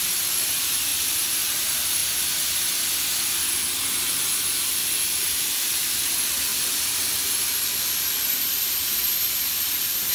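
Steam locomotive Alberta giving off a steady, loud hiss of escaping steam, with a thin high whine running through it. Near the end the hiss briefly surges louder.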